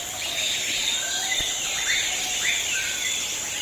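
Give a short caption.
Outdoor forest ambience.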